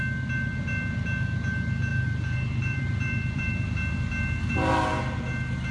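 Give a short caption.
BNSF diesel locomotive air horn blowing for a grade crossing.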